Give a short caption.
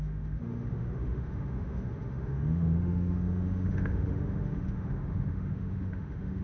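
Car engine and road noise heard from inside the cabin while the car accelerates at highway speed.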